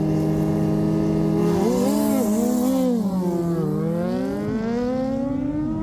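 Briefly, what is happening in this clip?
Several high-performance motorcycle engines run at once at a steady pitch.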